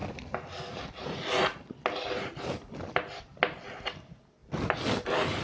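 Chalk scratching and tapping on a chalkboard in a series of short strokes as a letter is written, with a brief pause a little past the middle.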